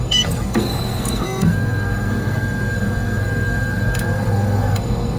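Stepper motors of a Monoprice Maker Select Plus 3D printer homing its X, Y and Z axes: a short touchscreen beep, then a steady motor whine for about three seconds, with a lower whine joining near the end and two short clicks.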